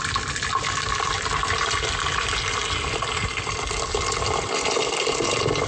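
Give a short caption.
Freshly boiled water pouring from an electric kettle into a stainless steel pot, a steady splashing stream.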